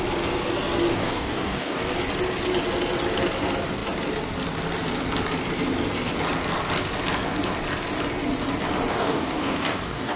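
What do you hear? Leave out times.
16番-scale (1:80) brass model of the Ueda Kotsu ED25 electric locomotive running on track: a steady whir from its small motor and gearing, with faint clicks of the wheels on the rails.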